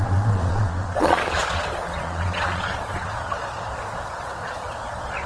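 Running river water at the bank, with a burst of splashing and rustling about a second in and a few lighter splashes after it.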